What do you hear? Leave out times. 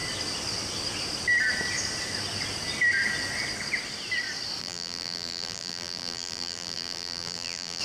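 Forest ambience: a steady, high-pitched insect drone throughout.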